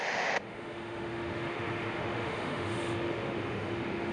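Jet airliner engines running, a steady noise with a faint steady hum that grows a little louder over the first second or two. A clipped air traffic control radio transmission cuts off about half a second in.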